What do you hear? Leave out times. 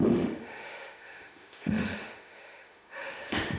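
A person doing burpees on a hardwood floor.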